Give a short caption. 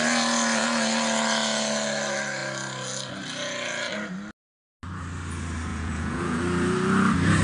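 Historic rally cars at full throttle passing on a special stage: the engine rises in pitch and drops back at each gear change as the car approaches and passes.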